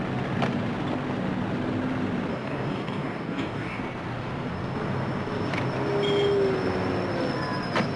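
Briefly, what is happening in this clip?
Car-chase soundtrack of car engines revving hard.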